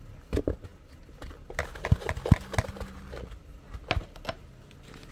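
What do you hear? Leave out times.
Clicks, knocks and crinkles of a thin plastic bowl and a plastic bottle being handled while fishing bait dough is mixed in the bowl by hand.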